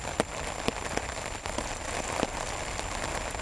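Steady rain falling, with single heavy drops tapping sharply every second or so.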